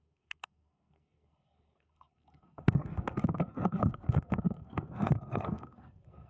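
Water splashing and sloshing as someone wades through shallow seawater, starting about two and a half seconds in and lasting about three seconds, with a few faint clicks before it.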